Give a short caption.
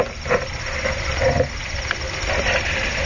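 Steady wind rumble on the microphone, with a few short knocks and rustles of a hunter shifting in a metal tree stand.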